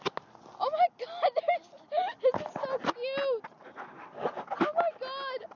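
Ducks quacking: a string of short calls, some drawn out and falling at the end, with sharp clicks and knocks among them.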